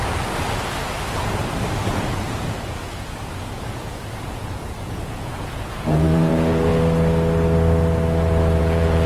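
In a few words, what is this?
foghorn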